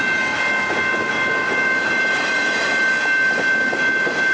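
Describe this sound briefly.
Double-stack intermodal container cars of a freight train rolling past, a steady rumble with wheels clattering over the rails. A steady high-pitched ringing tone sounds over it.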